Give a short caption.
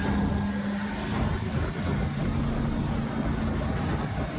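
LS-swapped jet boat's GM V8 engine running steadily at speed with a rush of water from the wake.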